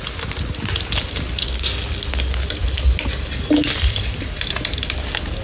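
Eel pieces frying in hot oil in a wok: a steady sizzle with scattered crackles. Metal tongs clink now and then as fried pieces are lifted out into a mesh strainer, one louder clink about three and a half seconds in.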